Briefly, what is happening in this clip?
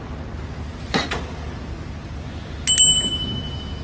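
Sharp clicks and knocks as a car bonnet is unlatched and lifted.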